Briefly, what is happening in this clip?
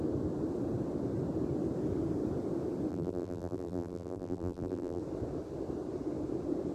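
Steady low wind rumble buffeting the microphone, mixed with the rush of surf breaking on the beach.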